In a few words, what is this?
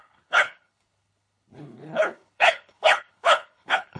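dog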